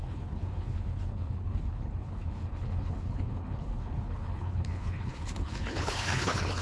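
A hooked salmon thrashing and splashing at the water's surface beside a landing net, a brief burst of splashing about five and a half seconds in, over a steady low rumble.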